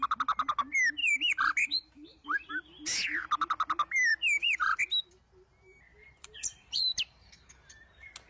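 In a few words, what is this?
songbird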